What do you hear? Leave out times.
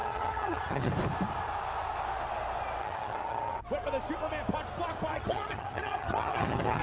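Wrestling TV broadcast audio: commentators calling the action over a noisy arena crowd.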